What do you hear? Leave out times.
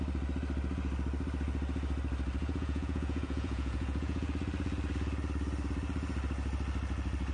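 Oliver 1850 tractor engine pulling steadily under heavy load with a moldboard plow in tough sod.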